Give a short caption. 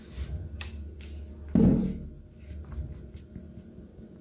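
Kitchen handling sounds while blended banana milk is strained through a plastic sieve into a glass measuring jug: a couple of light clicks.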